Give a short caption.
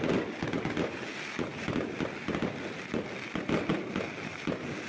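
Fireworks display: a dense, unbroken barrage of aerial shell bursts and crackling.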